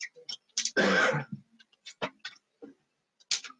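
A person coughs once, harshly, about half a second in, the loudest sound here, amid scattered short clicks and hisses.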